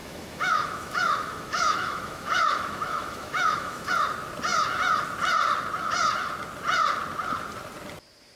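A crow cawing over and over, about two harsh caws a second, each falling slightly in pitch. The calls stop abruptly near the end.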